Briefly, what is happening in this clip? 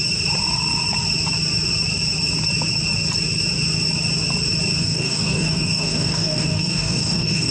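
Insects droning steadily at a high pitch, one unbroken two-toned chorus.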